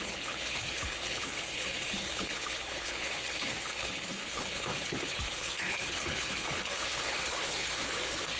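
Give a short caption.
Chicken drumsticks and chopped onion frying in a metal pot.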